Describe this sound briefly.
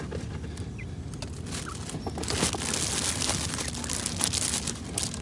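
Light rustling and crackling of dry leaf litter as quail move and scratch about in it.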